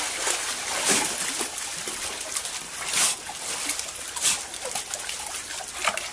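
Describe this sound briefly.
Water splashing and sloshing as a California sea lion swims and thrashes in a pool with a flounder, with many short sharp splashes.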